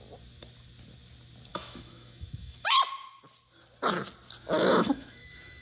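Yellow Labrador retriever puppy giving three short, high barks; the first, about halfway through, is the sharpest and loudest.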